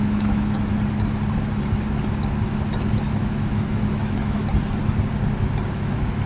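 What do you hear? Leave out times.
Computer mouse clicking in small, irregular, faint clicks, about twenty over the stretch, over a steady low hum.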